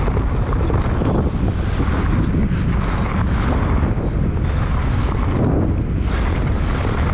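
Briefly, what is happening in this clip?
Wind rushing over the microphone of a camera on a mountain bike descending a muddy trail at speed. Tyre noise and the bike rattling run underneath, with a few sharp knocks over bumps.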